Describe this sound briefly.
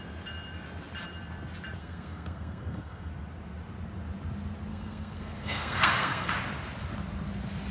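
Freight train standing in a yard with its diesel locomotives idling: a steady low engine drone.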